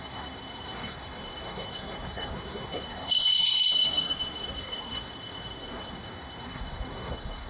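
A single blast on a retriever handler's dog whistle: one high, steady tone lasting under a second, about three seconds in. It is the stop whistle, telling the running retriever to sit and look back for a hand signal during a blind retrieve.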